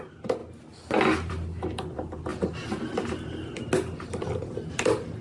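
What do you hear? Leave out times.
Screwdriver and plastic air-filter parts of an old Stihl chainsaw being worked on a wooden bench.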